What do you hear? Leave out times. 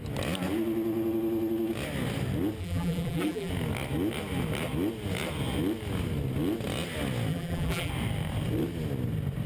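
Motocross bike engines revving up and down over and over, the pitch rising and falling in quick sweeps, several engines overlapping, with scattered knocks and rattles.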